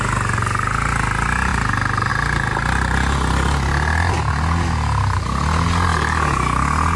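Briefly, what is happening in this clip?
Motorcycle engine running, its pitch rising and falling a few times as it is revved.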